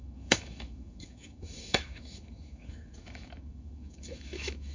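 Metal steelbook cases being handled in a box set's foam insert: two sharp clicks about a second and a half apart, with soft rubbing and rustling between them.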